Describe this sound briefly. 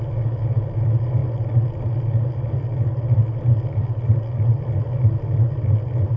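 Steady low rumble of wind on the microphone and tyres rolling on asphalt while riding along at speed.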